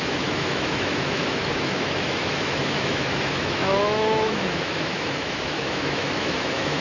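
Heavy rain downpour: a steady, even rushing hiss of rain pouring down.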